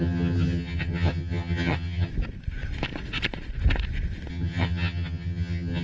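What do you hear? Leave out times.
Skis scraping and hissing over snow through a run of turns, with irregular sharp scrapes, under heavy wind rumble on the action camera's microphone.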